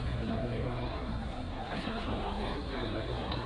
台南東門市場, Tainan City - Walking in the traditional market
Walking in the traditional market